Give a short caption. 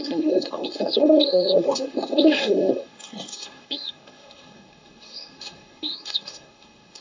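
Domestic pigeons cooing: three long bouts of low, rolling coos.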